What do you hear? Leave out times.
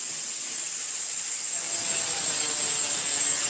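Angle grinder running without a break, its disc grinding the edges of galvanized sheet-metal pieces in repeated passes.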